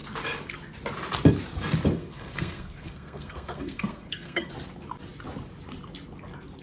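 Eating sounds at a meal of rice and curry: wet chewing and mouth smacking, with scattered small clicks and knocks of plates and utensils.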